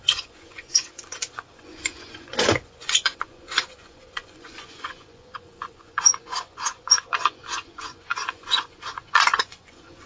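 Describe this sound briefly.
A screwdriver clicking and scraping against a plastic electrical fitting being taken apart by hand. The small clicks come in irregular bursts.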